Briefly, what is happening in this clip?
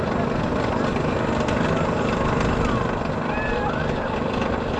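Morgan hypercoaster train being hauled up the lift hill by its chain lift: a steady mechanical clatter and drone from the lift chain and the train.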